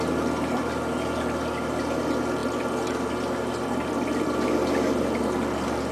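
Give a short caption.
Potter's wheel turning with a steady hum, and the wet swish of clay slip under the potter's hands as he throws the rim of a large earthenware pot.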